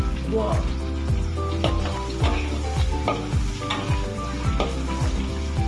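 Fish frying in hot oil in a wok, sizzling steadily, with a metal ladle-spatula clinking and scraping against the pan as the pieces are stirred.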